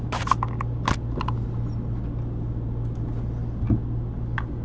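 A few faint, short clicks from working a laptop, bunched in the first second and a half with a couple more near the end, over a low steady hum.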